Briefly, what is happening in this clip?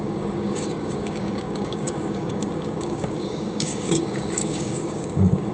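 Small plastic building-block pieces clicking and clattering as they are handled and picked over on a table, in scattered light ticks.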